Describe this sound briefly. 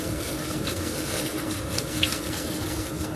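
Tempura frying in hot oil, a steady sizzle, with an occasional click of a utensil against the pan.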